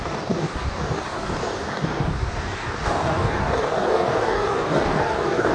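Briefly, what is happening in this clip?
Steady rain on gutter water, and rainwater rushing through a street curb-inlet grate as the leaves clogging it are pulled away, with wind buffeting the microphone.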